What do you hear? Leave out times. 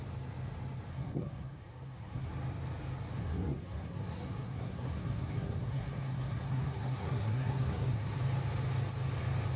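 Florida East Coast Railway freight train's diesel locomotive horn sounding as the train approaches.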